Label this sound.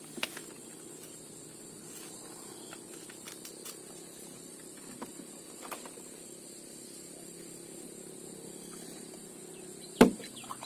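fish being struck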